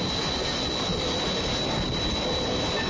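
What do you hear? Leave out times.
Cab of steam locomotive No. 3025, a 2-8-2, rolling along: a steady, dense rumble of running gear and wheels on the rails under a thin, high, steady whine.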